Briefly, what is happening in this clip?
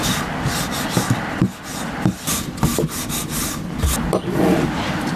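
Dough being worked on a table.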